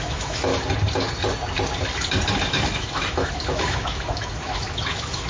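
Kitchen clatter from food preparation: a run of light clicks and knocks from utensils and dishes in the first half, then only a steady background hiss.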